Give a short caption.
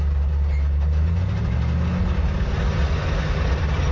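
Side-loader log truck's engine idling steadily.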